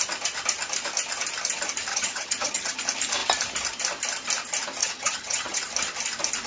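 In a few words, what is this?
clock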